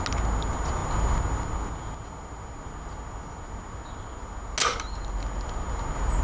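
A single sharp shot about four and a half seconds in, as a yellow zeroing-stick range marker is hit and knocked off its stick, with a smaller click near the start, over a steady low rumble.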